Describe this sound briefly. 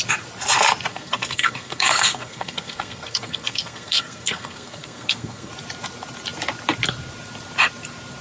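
A person eating malatang close to the microphone: chewing and crunching.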